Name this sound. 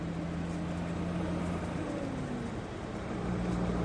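freight train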